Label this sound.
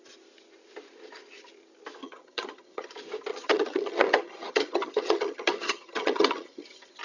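clattering objects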